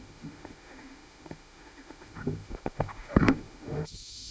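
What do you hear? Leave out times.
Irregular knocks, clunks and water sloshing as a speared dentex and the speargun are handled at the surface, heard through a camera mounted on the gun.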